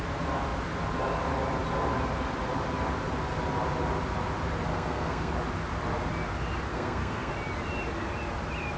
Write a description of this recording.
Eine weitere Aufnahme an der Richard Serra Installation, einige Jahre später. Der Klang eines Flugzeugs, das das Gelände überquert, das Rauschen der nahen Autobahn, einige Krähen. A second recording at the installation of Richard Serra, some years later. The sound of a plane crossing the areal and the sound of the traffic from the nearby highway, some crows flying across the platform. Projekt - Stadtklang//: Hörorte - topographic field recordings and social ambiences